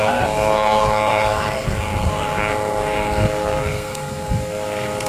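Engine of a small propeller airplane running steadily in flight, one even engine note with several overtones that grows a little fainter after about two seconds.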